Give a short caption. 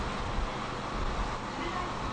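JR E131-series electric train standing at the platform with its doors open: a steady hum from its onboard equipment over a constant background noise, with occasional low rumbles.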